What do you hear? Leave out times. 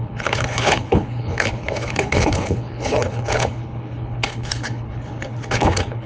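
Crumpled kraft packing paper rustling and a hard plastic hatchet sheath clicking and knocking as it is handled in a cardboard box.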